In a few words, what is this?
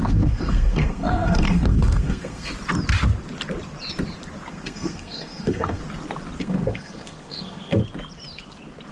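boat on water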